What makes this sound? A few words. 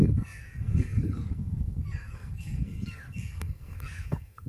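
birds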